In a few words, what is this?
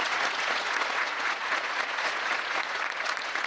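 applause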